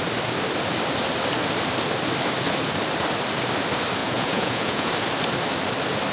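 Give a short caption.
Shallow rocky stream rushing steadily over stones, with a few faint splashes as a wet woven sack is dipped, lifted and swung in the water.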